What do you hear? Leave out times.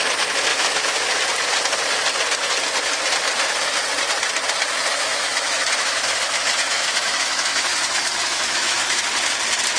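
Small Captain tractor's engine running steadily under load while its front-mounted reaper cuts standing wheat, the cutter bar clattering along with the engine.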